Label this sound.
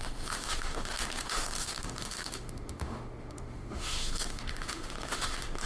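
card pack wrapper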